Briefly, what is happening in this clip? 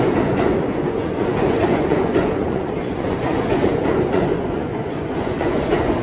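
R188 subway train of the 7 line running past the platform: a steady rumble of steel wheels on rail, dense with clicks as the wheels cross rail joints.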